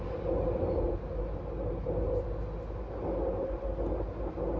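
Bombardier T1 subway train running at speed through a tunnel, heard from inside at the front window: a steady rumble of wheels on rail with a droning tone.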